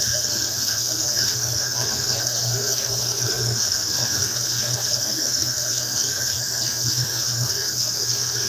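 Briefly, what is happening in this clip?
Steady high-pitched hiss or whine with a low hum underneath, unchanging throughout with no distinct events.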